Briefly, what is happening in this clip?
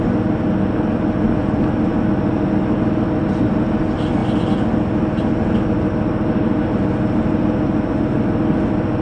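Cabin running noise of a JR Hokkaido H100 diesel-electric railcar under way: a steady drone of engine and wheels on the rails, with a constant whine and now and then a faint click.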